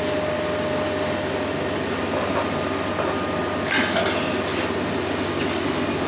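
Steady mechanical hum and hiss of running machinery, with one sharp tap about three and a half seconds in.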